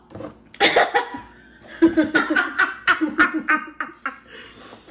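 Women laughing: a short burst, then a run of quick, loud, pulsing laughs that fade near the end.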